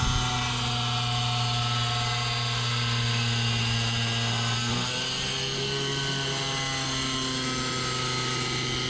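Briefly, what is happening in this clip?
Handheld angle grinder cutting through a tile, running steadily under load with a steady motor whine.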